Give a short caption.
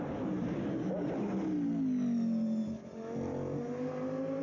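Audi R8 LMS race car's V10 engine at high revs heard from inside the cockpit, its pitch swelling slowly up and down.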